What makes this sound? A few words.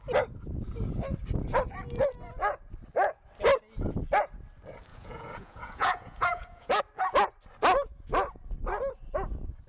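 dog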